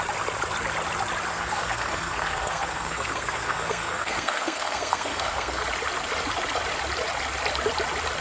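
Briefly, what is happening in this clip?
Shallow rocky stream running, a steady rush of water over stones.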